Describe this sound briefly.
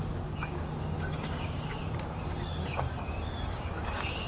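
Birds chirping and calling in short, scattered notes over a steady low rumble, with a few faint clicks.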